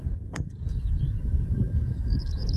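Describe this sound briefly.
Golf iron striking the ball on a short pitch shot.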